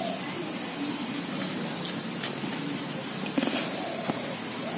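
An insect trilling steadily at a high pitch in rapid even pulses, starting about half a second in. A few faint ticks are heard underneath.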